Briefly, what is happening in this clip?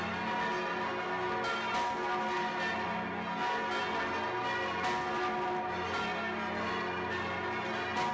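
Large swinging church bell, the Stephanus bell, ringing close up in its belfry. Repeated clapper strikes over a continuous wash of overlapping bell tones. The sound is recorded through sound damping.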